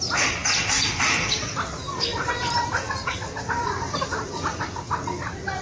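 A flock of young chukar partridges calling, a busy run of short chirps and whistled notes, with a few louder scratchy sounds about half a second in.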